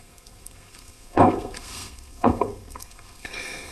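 Two light knocks of a glass being handled on a tabletop, about one and a half seconds in and again a second later, then a fainter tap, during a whiskey tasting.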